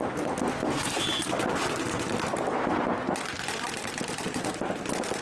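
Paintball markers firing rapid strings of shots, several guns overlapping into dense, irregular popping that grows heavier about three seconds in.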